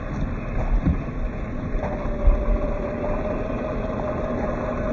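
Electric motor and gear drive of an MST CFX RC scale crawler running as it drives off-road, with a steady whine that sets in about two seconds in and a couple of low knocks.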